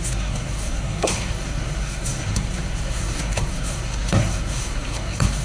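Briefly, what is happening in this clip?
Wooden rolling pin rolling out dough on a stone worktop: soft rubbing with a few sharp knocks as the pin and hands meet the counter, over a faint steady low hum.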